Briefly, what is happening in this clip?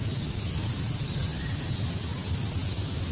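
Outdoor ambience: a steady low rumble with a few faint, short, high chirps now and then.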